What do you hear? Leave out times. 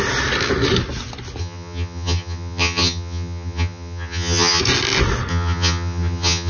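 Small plastic LEGO Technic pieces clicking sharply as they are fitted and pressed together by hand, with scattered single clicks and two longer shuffling stretches as loose pieces are handled.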